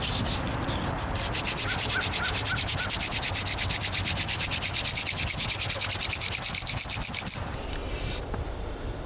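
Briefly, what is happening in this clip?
Wooden hand-drill spindle spun back and forth between the palms in a socket in a wooden hearth board, a fast, rhythmic rasping rub in two long runs with a short break, seating the drill into its hole.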